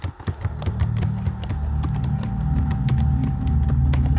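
Quick, irregular computer-keyboard typing clicks, over a low steady drone that swells in after about a second.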